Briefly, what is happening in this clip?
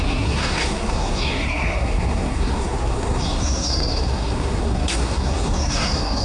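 Forest ambience: small birds chirping and calling.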